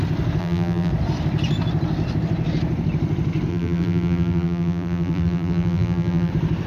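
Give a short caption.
Small motorcycle engine running steadily at riding speed, with road noise.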